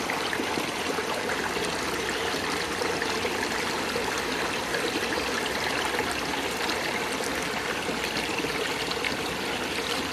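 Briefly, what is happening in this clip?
Shallow woodland stream running steadily over rocks, with a trickling sound.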